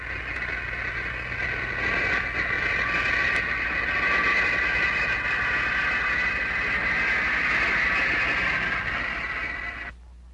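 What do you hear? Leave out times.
A JR boat's engine running at 1,000 rpm, heard underwater through a hydrophone.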